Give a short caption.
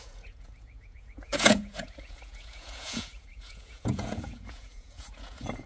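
Steel trowel scraping and smoothing wet cement.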